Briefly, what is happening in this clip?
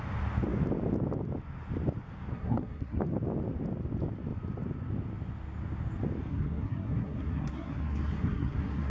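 Steady wind noise on the microphone with a low rumble.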